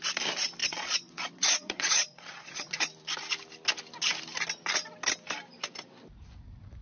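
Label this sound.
scraping tool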